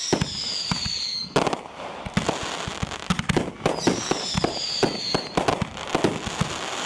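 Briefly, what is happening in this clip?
Aerial fireworks going off in a dense string of bangs and crackles.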